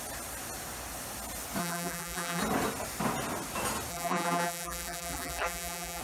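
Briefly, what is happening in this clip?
Shrimp sizzling in a hot nonstick skillet, with short scrapes and clicks of a utensil against the pan as they are moved around.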